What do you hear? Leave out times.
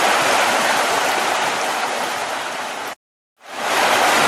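Water rushing and splashing steadily in a boat's wake.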